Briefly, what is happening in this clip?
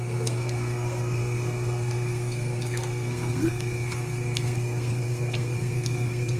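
Scattered small cracks and clicks of cooked peanut shells being split and peeled open by hand, over a steady low electrical hum.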